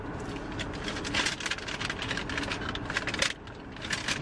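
Car cabin: a steady low rumble from the car driving, with scattered sharp clicks and crackles over it, and a short falling hum near the end.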